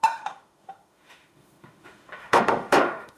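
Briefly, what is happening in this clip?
A knife scraping spread across dry toast in about five quick strokes.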